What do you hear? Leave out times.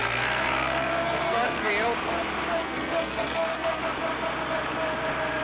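1956 Farmall Cub's four-cylinder engine running steadily as the tractor is driven.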